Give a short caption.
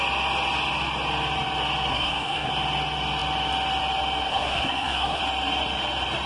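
Hitachi EX200 hydraulic excavator's diesel engine running steadily while its boom is worked, lowering the raised bucket from rooftop height.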